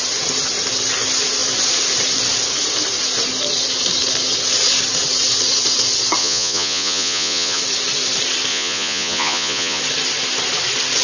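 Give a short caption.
Sausage slices frying in oil in a wok, a steady sizzling hiss.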